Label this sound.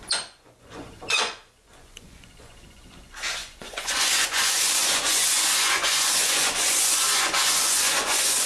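sandpaper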